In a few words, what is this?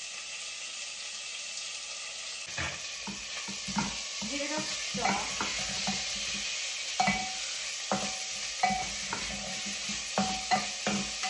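frying food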